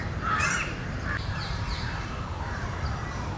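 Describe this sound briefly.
Crows cawing: a few scattered calls.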